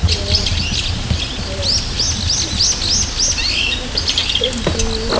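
Small songbirds chirping, with a run of about six quick, evenly repeated high notes in the middle, over a low outdoor background rumble.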